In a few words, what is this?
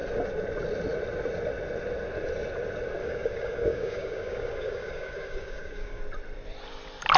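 water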